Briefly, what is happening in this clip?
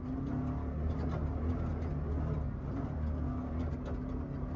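Prerunner truck's engine running under load inside the open, roll-caged cab while driving fast over rough desert sand, with knocks and rattles from the chassis.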